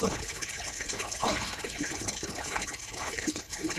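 Hands scrubbing lather into a wet rottweiler's soapy fur: a rapid, continuous wet rubbing.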